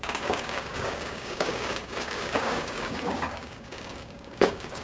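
Bubble wrap crinkling and crackling as it is handled and pulled around a boxed model train car, with a sharp knock near the end.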